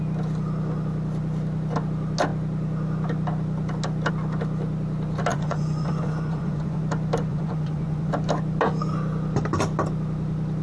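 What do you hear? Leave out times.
Scattered sharp metal clicks and taps of needle-nose pliers working parts inside a Hobart MIG welder's wire-feed compartment.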